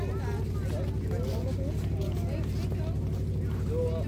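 A steady low engine drone, unchanging throughout, with voices talking over it.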